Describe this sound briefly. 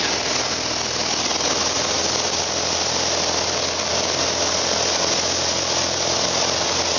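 Cabin noise of a Piper Cherokee Arrow light aircraft in flight: the single piston engine and propeller drone steadily under an even rush of air.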